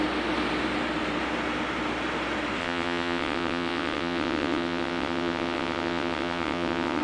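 Sakai single-drum sheepsfoot vibratory roller's diesel engine running steadily. It comes in suddenly just after the start, with a constant hum over the engine noise.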